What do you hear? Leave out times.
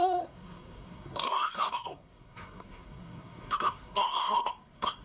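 A baby eating applesauce makes a string of short, breathy sucking and lip-smacking noises, each a brief burst.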